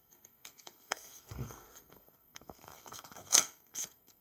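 Paper envelope being opened by hand: scattered rustles and crinkles, then a loud sharp tear about three and a half seconds in and a shorter one just after.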